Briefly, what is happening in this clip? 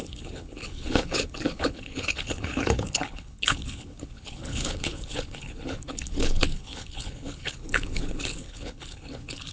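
Close-miked eating sounds: a person chewing and biting crunchy food.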